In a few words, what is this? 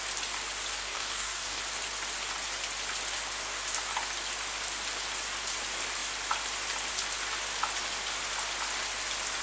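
rain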